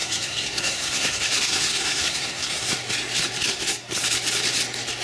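Paper towel being rubbed and scrubbed over the metal parts of a disassembled .45 ACP pistol while cleaning off carbon: a continuous scratchy rubbing made of quick back-and-forth strokes.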